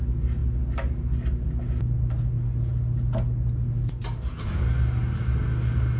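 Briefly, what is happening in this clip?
A steady low hum, with scattered clicks and knocks of hand tools on a motorcycle's front-fender parts as a push-fit clip is pried out.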